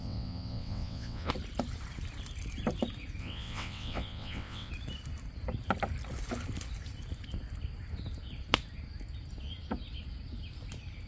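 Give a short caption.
Wood campfire crackling, with irregular sharp pops scattered throughout over a low steady rumble and a thin steady high tone.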